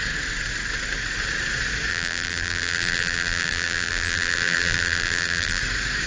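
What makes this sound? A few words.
go-kart engine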